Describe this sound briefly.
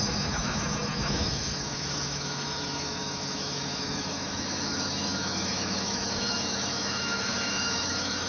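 Band sawmill's electric machinery running with a steady hum and a high hiss.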